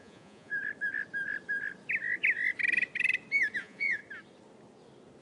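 Northern mockingbird singing: a short note repeated five times at about four a second, then a quicker run of varied notes with a rapid trill and several down-slurred notes, stopping about four and a half seconds in.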